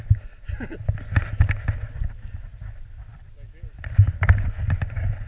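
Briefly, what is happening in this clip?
Skis scraping and sliding over icy snow, with wind buffeting the helmet-camera microphone.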